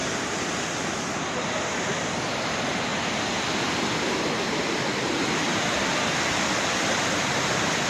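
Floodwater rushing and churning through a walled channel and pouring out from under a covered section: a steady, unbroken rush of water.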